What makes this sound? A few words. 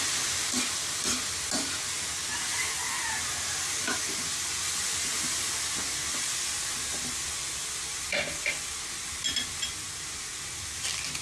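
frying food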